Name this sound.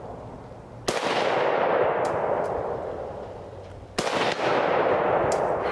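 rifle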